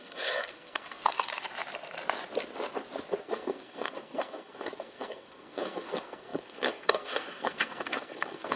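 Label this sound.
chewing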